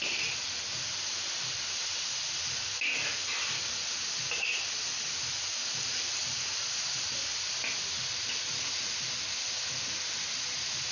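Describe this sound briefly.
Sliced potatoes deep-frying in hot oil in a large black wok, a steady hiss of bubbling oil. Several brief, sharper clinks and scrapes come through it as a metal skimmer stirs the potatoes against the pan.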